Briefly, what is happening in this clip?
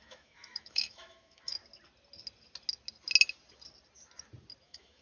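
Thin iron rod tapping and scraping against the inside of a small glass bottle as pieces are worked inside it: irregular light clicks and clinks.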